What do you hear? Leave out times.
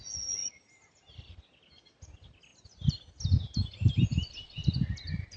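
Several songbirds singing, with short high trills and chirps.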